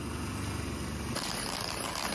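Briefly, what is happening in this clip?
Milk being frothed for a coffee.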